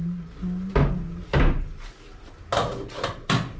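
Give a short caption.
Kitchen clatter.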